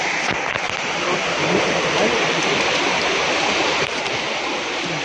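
Steady rush of flowing stream water, with a quick cluster of sharp knocks about half a second in and one more later.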